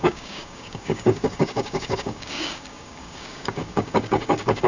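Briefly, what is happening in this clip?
Coin scratching the coating off a paper scratch-off lottery ticket in quick back-and-forth strokes.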